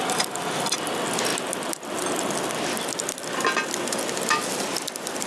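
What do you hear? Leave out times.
Food sizzling in a pan.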